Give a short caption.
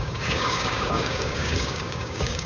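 Onion and garlic paste frying in hot oil in a pan while it is stirred, with a spatula clicking and scraping against the pan now and then.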